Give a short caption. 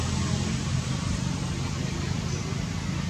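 Steady low engine rumble, like a motor vehicle running, over a faint even hiss; it eases off slightly as it goes.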